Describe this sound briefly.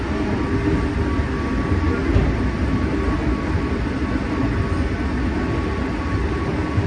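JR East 205 series 3100-subseries electric commuter train running at speed, heard from inside the passenger car: a steady rumble of wheels on rail with occasional clacks over rail joints and a faint steady whine.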